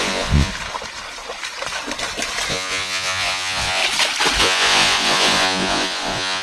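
A dog splashing and bounding through a shallow stream, water spraying and trickling, with a sharp thump about half a second in. The splashing builds again in the middle and fades near the end.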